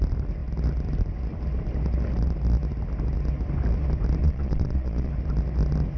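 Wind buffeting an action camera's microphone on a moving bicycle, a loud steady low rumble from riding downhill at speed.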